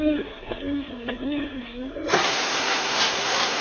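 A low, wavering voice, rising and falling smoothly in pitch for about two and a half seconds, then cut off sharply. A faint hiss with a few light taps follows.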